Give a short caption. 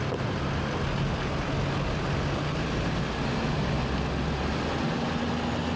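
Steady rumble of a fire department rescue truck's diesel engine idling close by.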